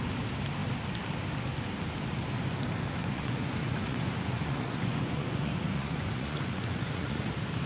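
Steady rushing outdoor background noise, strongest in the low range, with a few faint ticks and no distinct event.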